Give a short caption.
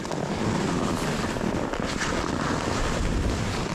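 Wind buffeting the microphone of a skier moving downhill, mixed with skis hissing and scraping over snow. It swells and dips unevenly, with a few sharp scrapes.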